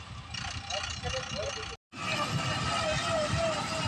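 Diesel engine of a loaded Eicher tipper truck running in deep loose fly ash, with voices over it. The sound cuts out for a moment about halfway through.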